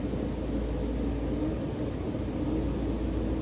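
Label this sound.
engine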